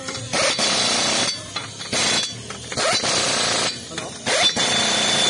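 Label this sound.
air tool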